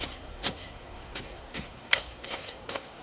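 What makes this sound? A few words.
digging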